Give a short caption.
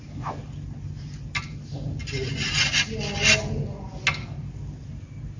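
Smallsword blades clicking and scraping against each other as two fencers spar: a scattering of sharp clicks.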